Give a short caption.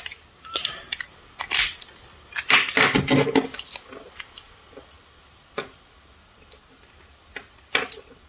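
Metal lock parts and snap-ring pliers being handled and put down: a series of sharp clacks and clicks.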